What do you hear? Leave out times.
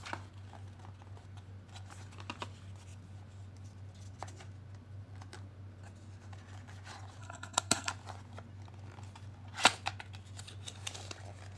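Packaging being handled by hand: scattered clicks and knocks of stiff cardboard box inserts and the dash cam, with stretches of plastic wrapping crinkling.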